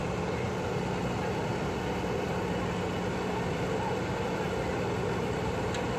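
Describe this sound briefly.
JCB 3DX backhoe loader's diesel engine running steadily at a constant level while the backhoe works.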